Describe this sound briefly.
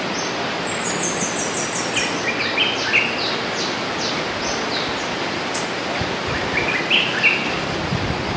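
Forest ambience: a steady hiss with several birds calling faintly. Two quick runs of very high notes step down in pitch, mixed with scattered short chirps and brief stepped phrases.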